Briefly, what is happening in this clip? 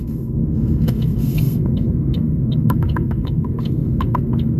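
Steady low rumble of a car driving, engine and tyre noise heard from inside the cabin.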